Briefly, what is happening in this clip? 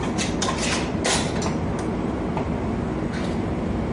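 Metal screw bands being finger-tightened onto glass canning jars: a few light clicks and scrapes.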